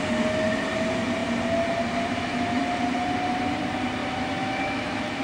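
CityRail electric train R21 pulling away, its traction motors whining in a single tone that rises steadily in pitch as it accelerates, over a steady hum and rumble.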